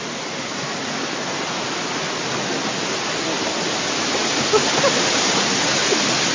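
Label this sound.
waterfall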